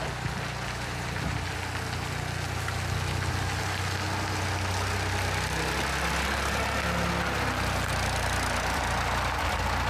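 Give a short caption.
LPG-fuelled forklift engine running as the truck drives about.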